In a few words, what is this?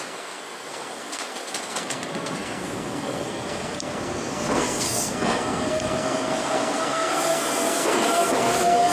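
electric train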